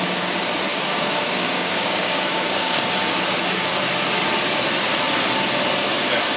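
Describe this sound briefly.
Steady background noise of a large machine shop: a constant hiss with faint humming tones underneath and a few light clicks, with no machine starting or stopping.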